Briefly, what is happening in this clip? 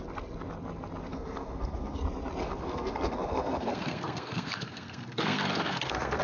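Radio-controlled wooden model pickup truck driving on concrete: a small electric drive motor whirring while its wheels roll over the rough surface.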